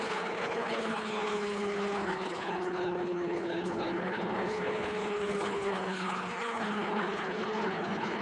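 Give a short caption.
A pack of mini stock race cars lapping a paved oval. Several engines run together, their pitch rising and falling over and over as the cars lift into the turns and accelerate out of them.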